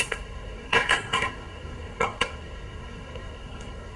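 Kitchen utensils and containers being handled: a handful of short sharp clinks and knocks, about seven in the first two and a half seconds, over a low steady hum.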